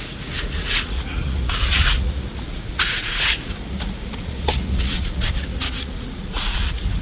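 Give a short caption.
Plastic toy shovels scraping into and scooping dry, clumpy soil, giving irregular crunchy scrapes of plastic on dirt.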